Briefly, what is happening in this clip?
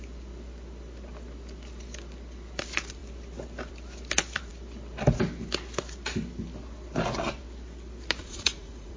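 Trading cards and rigid plastic card holders handled by gloved hands.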